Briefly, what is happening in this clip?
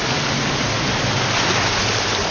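Wind buffeting the microphone over rushing surf.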